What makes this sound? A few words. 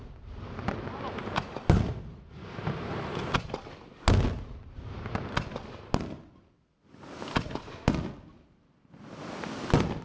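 fireworks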